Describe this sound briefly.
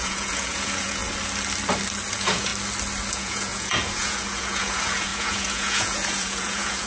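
Corn, peppers and seasonings sizzling steadily as they toast in a hot pan on the stove, with three sharp knocks of a utensil on the pan.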